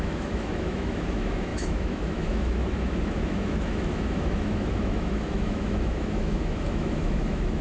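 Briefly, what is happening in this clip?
Steady rumble and hum inside a Terminal Link airport people-mover car running along its guideway.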